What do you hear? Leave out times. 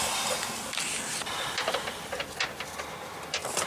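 Scattered sharp metal clicks and knocks of a socket wrench working a heavy truck's oil-pan drain plug loose over a plastic catch tray.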